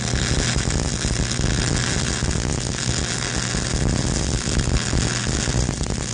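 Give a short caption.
MIG (GMAW) welding arc on mild steel, fed with 0.035-inch ER70S-6 wire: a steady crackling sizzle with fine rapid pops as one continuous bead is run.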